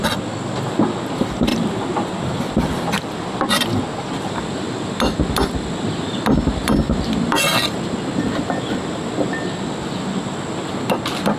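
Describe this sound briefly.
Large knife slicing chicken gizzards and hearts on a thick round wooden chopping block: irregular knocks of the blade striking the wood.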